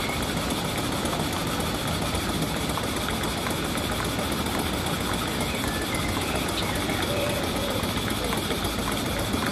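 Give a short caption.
Stuart Victoria model horizontal steam engine running under steam: a steady hiss of steam with a fast, light mechanical patter from the running gear.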